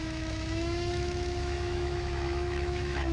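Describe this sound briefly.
Goblin 700 radio-controlled helicopter in flight, its rotor and drive giving a steady whine with a low hum beneath.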